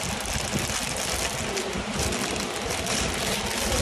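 Clear plastic bag crinkling and rustling as fingers handle the watch sealed inside it, a dense run of small irregular crackles.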